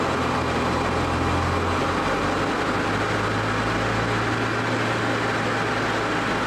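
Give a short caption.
Supercharged BMW M54 straight-six in an E46 325ti Compact running a fourth-gear power pull on a chassis dyno. The engine holds a steady note for the first part.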